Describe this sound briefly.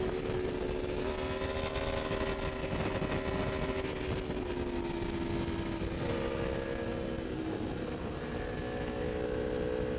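Sport motorcycle engine running at high revs at highway speed, heard from on the bike with wind rush.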